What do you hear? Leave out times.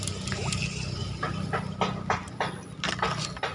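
Fishing rod and reel being handled during a recast.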